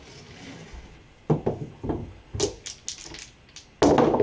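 Dice on a felt craps table: a run of light clicks and clacks, then the pair thrown, clattering loudly as they land and bounce off the table wall about three and a half seconds in.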